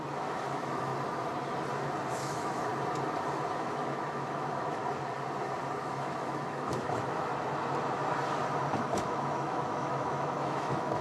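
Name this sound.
car interior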